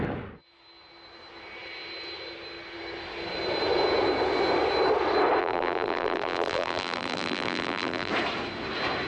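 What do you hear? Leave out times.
Jet engine noise from military fighter jets flying past, an F-35 in the first part.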